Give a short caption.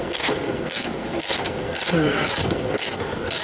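Hand ratchet backing out the top brake caliper bolt: a few scattered clicks.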